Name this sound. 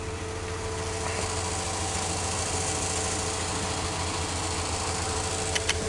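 truck engine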